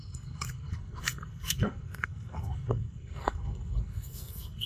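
Dry leaf litter and twigs crackling and crunching under scrambling monkeys: a string of sharp irregular clicks and crunches over a steady low rumble, with a short high squeak near the end.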